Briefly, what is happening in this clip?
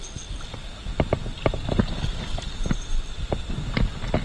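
Water splashing and sloshing in bursts as a hooked trout thrashes at the surface near a landing net, over a low rumble with many small knocks of handling on the camera.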